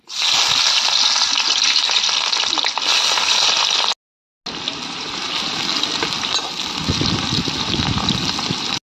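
Sliced onions frying in hot oil in an iron kadai, a loud sizzle that starts suddenly as they hit the oil. Later a steel ladle stirs them, adding scraping strokes against the pan near the end.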